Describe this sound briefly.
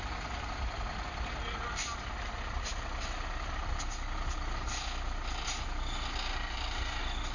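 International DT466 diesel engine of a medium-duty box truck running low.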